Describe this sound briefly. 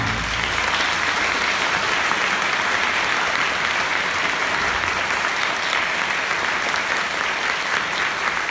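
Audience applauding just as the band's final chord cuts off.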